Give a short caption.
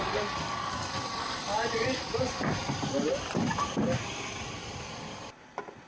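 Indistinct men's voices over busy background noise, with a few hard knocks as the wooden deck slats are pushed into place overhead.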